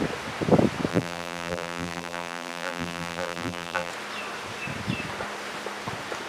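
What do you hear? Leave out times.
Water dripping and splashing as something soaked is dipped in a bucket and wrung out by hand.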